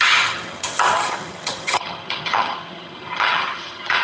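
Kitchen knife slicing shallots on a wooden chopping board: sharp knocks of the blade meeting the board, unevenly spaced at about two a second.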